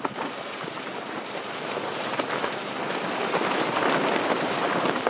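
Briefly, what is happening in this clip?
Wind blowing across the microphone.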